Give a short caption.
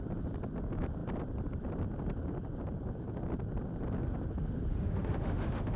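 Wind buffeting the microphone aboard a sailboat under way.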